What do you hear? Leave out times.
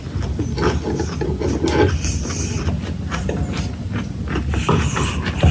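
A person chewing and biting food close to the microphone: irregular wet mouth clicks and smacks, with a few sharper louder clicks, over a low steady hum.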